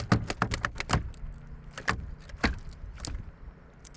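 Sharp knocks and clattering as a large fish is worked loose from a gill net in the bottom of a wooden boat: a quick run of clatters in the first second, then a few single knocks.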